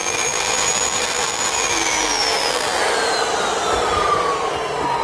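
Bosch GCO 220 abrasive cut-off saw's 2200 W motor and 355 mm wheel spinning free with a high whine, with no cut. About two seconds in it begins winding down, the pitch falling steadily to the end.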